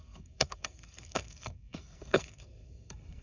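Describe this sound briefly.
Sharp plastic clicks and knocks as an electric lunch box is handled and its latched lid unclipped and opened.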